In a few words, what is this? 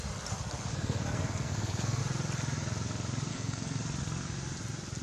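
motor vehicle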